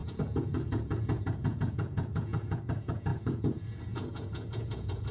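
Brass door knocker rapped hard and fast against a door, about five knocks a second, stopping briefly about two-thirds through and then starting again.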